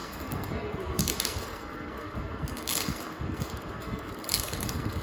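Shiny metallic foil gift wrap crinkling and rustling as hands handle it and pull it open, in several short bursts.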